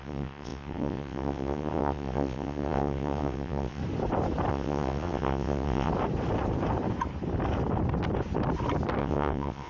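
Strong wind buffeting the camera microphone in gusts, a loud low rumble that picks up after a couple of seconds.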